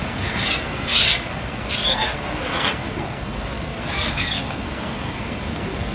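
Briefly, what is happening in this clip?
Birds calling: many short calls, one at a time, scattered throughout.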